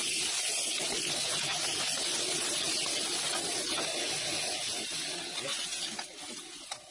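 Beef and leafy greens sizzling loudly in a hot steel wok on a propane camp stove as they are stir-fried with a metal ladle. The sizzle dies down after about four seconds, with a few light clinks of the ladle against the wok near the end.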